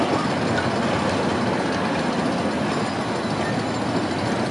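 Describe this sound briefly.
Street tram passing on city street track amid traffic noise.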